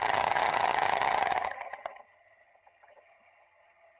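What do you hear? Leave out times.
Dirt bike engine idling loud and close.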